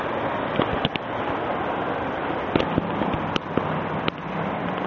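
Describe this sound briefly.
A Lamborghini Gallardo Superleggera's engine heard as a steady rush as the car drives off.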